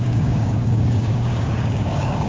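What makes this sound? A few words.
armoured vehicle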